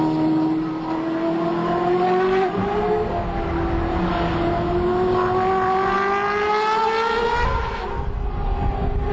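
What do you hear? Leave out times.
2006 Mercedes-AMG DTM race car's 4-litre V8 engine under hard acceleration. The pitch climbs steadily through each gear and drops sharply at each upshift, several times over.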